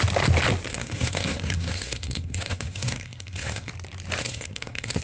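Clear plastic bag crinkling and crackling in irregular bursts as paper journal pages are slid into it and the bag is handled: a staticky plastic rustle.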